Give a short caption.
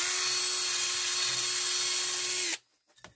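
Handheld rotary tool fitted with a wire brush wheel, brushing rust off steel bicycle handlebars.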